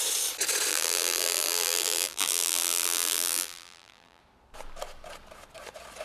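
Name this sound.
scrub brush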